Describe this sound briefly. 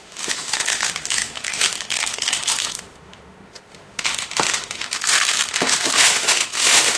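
Clear plastic shrink-wrap being peeled off a cardboard phone box and crumpled in the hand: dense crackling and crinkling in two stretches.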